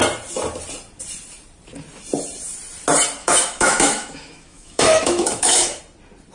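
A steel skimmer ladle scraping and clinking against an aluminium bowl as dried drumstick leaves are stirred and scraped out of it, with a run of sharp metal clinks in the middle.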